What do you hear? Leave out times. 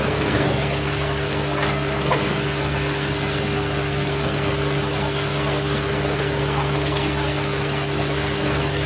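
Koi pond water trickling and pouring steadily over a steady low hum.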